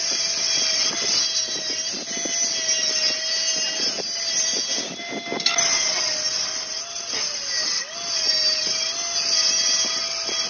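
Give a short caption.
Combination jointer-planer running as boards are planed. The cutterhead whines at a steady pitch that sags briefly now and then under load, over the hiss of blades shaving wood.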